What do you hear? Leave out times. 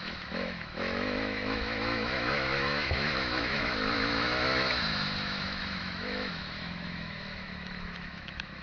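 Motocross bike engine heard up close from the rider's own bike, revving up and dropping back again and again as it accelerates, shifts and slows through the turns of a dirt track.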